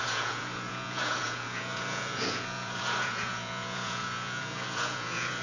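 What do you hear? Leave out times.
Corded electric hair clippers running with a steady buzz while being run over a head of short hair.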